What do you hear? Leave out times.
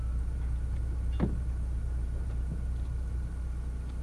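Small aluminium fishing boat under way on its motor: a steady low drone with water rushing along the hull.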